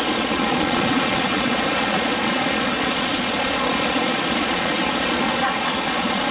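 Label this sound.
waterfall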